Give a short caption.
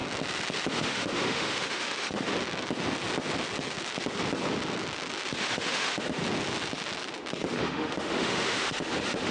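Aerial firework shells bursting one after another, each sharp bang trailing off.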